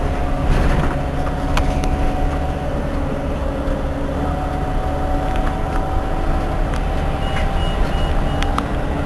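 Irisbus Iveco Citelis 18 articulated city bus running: a steady diesel drone with a hum whose pitch shifts several times, scattered sharp clicks and rattles, and three short high beeps about seven and a half seconds in.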